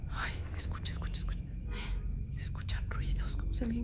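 Hushed whispering voices, breathy and without clear pitch, with a few short clicks, over a steady low hum.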